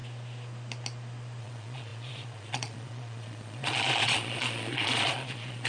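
Keystrokes on a computer keyboard: a few scattered taps, then a quick run of several keys about four seconds in, over a steady low electrical hum.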